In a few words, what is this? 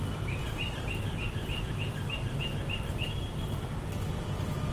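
bird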